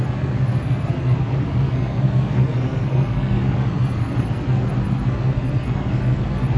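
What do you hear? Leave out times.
New York City subway train running: a steady rumble with a strong low hum.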